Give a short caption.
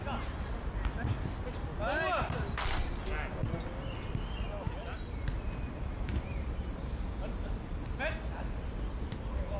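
A football being kicked on an artificial-turf pitch: about half a dozen sharp thuds at irregular intervals, with players' distant shouts in between. A steady low rumble runs underneath.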